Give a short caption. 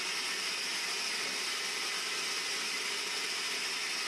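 Band sawmill running steadily, its blade sawing through a large log with an even, unbroken whining hiss.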